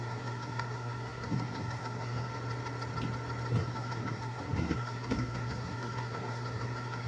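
VCR winding a VHS tape backward at high speed. The tape transport whirs and hums steadily, with a fast, even ticking and a few faint knocks.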